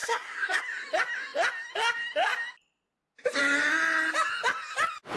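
A man laughing in a run of quick, short bursts for about two and a half seconds; the sound cuts off abruptly, then his voice comes back for another couple of seconds.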